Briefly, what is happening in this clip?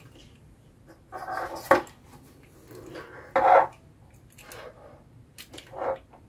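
Clicks and short scraping rustles from a plastic push-button contact block and its wires being handled, at irregular moments.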